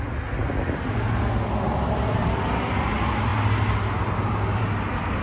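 Road traffic: a passing vehicle's rushing noise that swells about a second in and eases slightly near the end, over a low steady engine hum.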